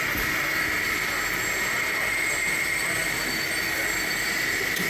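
Steady mechanical din of running machinery in a large hall, with a thin high whine held throughout and a sharp click about five seconds in.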